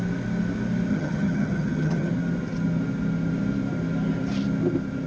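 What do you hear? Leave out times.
Formula SAE race car sitting still with its powertrain running: a steady low drone with a thin high tone over it and a few faint clicks.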